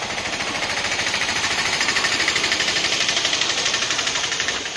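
Mahindra Alfa Plus three-wheeler loader's engine running with a rapid, even clatter. It grows louder, then fades and drops off about a second before the end.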